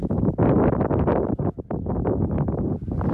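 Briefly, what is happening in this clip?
Wind buffeting the microphone in gusts, with indistinct voices under it.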